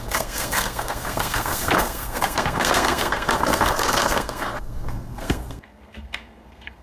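Scissors cutting through a brown paper bag, the stiff paper crackling and rustling with many sharp crunches of the blades. About five and a half seconds in it stops abruptly, leaving only a few faint taps and rustles of paper being handled.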